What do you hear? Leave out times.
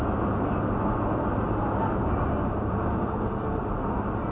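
Steady road noise from a Toyota Tacoma pickup driving at highway speed, heard from a dashcam in the cab: a low, even rumble of tyres and engine.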